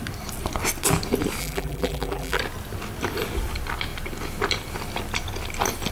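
Close-miked eating sounds of a man chewing a mouthful of paneer in gravy, with many small mouth clicks and one loud sharp bite about half a second in.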